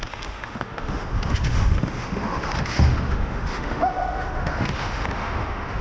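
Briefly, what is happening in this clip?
Ice skate blades carving and scraping across the ice as the wearer of the camera skates, a continuous rough noise with a few sharp knocks.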